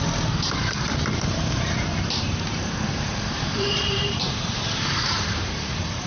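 Steady traffic hum of a busy street, with scattered light clicks and knocks as plastic cups and syrup tubs are handled.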